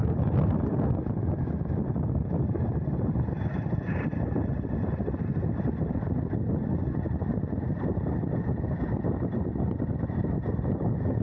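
Steady wind buffeting the microphone with the rumble of a moving vehicle, filmed from the vehicle as it drives along a dirt road.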